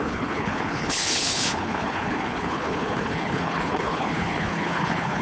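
Class 158 diesel multiple unit running at the platform, its engine making a steady rumble. About half a second in, a loud hiss of released air lasts about half a second, typical of the train's air brakes as it gets ready to depart.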